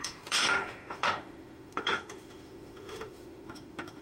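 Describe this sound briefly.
Hand hammer striking a narrow punch that is being driven into a red-hot steel hammerhead to punch the eye, a stage of forging a small engraving hammer.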